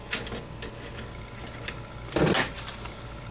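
Light clicks and taps of hands handling the suspension parts and a screw of an RC car chassis on a workbench, with one louder, brief clatter about two and a half seconds in.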